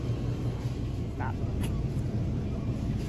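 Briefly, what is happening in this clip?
Grocery store ambience: a steady low hum.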